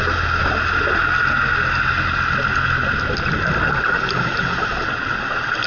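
Steady underwater drone heard through a GoPro's waterproof housing: a constant hum with faint scattered clicks, and a short hiss twice.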